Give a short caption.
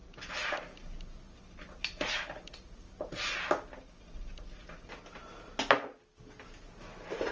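Macaroni salad being stirred in a large bowl.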